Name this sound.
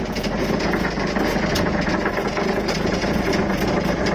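bus engine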